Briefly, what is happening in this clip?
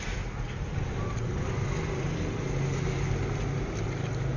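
A steady low hum that wavers slightly, under a soft rustle of grass and leaves being handled at the base of a small mango seedling.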